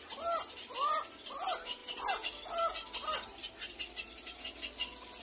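A run of about six short, harsh animal calls, each rising and falling in pitch, about half a second apart, then stopping, over faint ticking.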